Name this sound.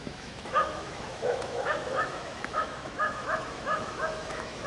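dog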